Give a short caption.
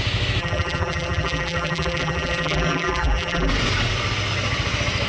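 KTM RC 200 BS6's single-cylinder engine idling through its underbelly exhaust, blipped repeatedly with short rises and falls in revs.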